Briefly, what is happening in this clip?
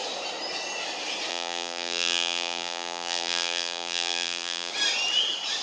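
Outdoor ambience.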